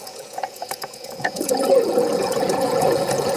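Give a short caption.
Scuba diving regulator heard underwater.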